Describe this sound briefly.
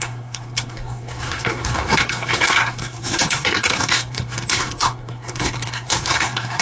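Plastic parts of an HP ENVY 5055 inkjet printer's cartridge carrier assembly clicking, tapping and rattling irregularly as they are worked loose by hand.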